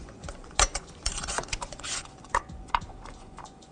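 Irregular clicks and light knocks of hand tools and engine parts being handled while ignition coils are worked on.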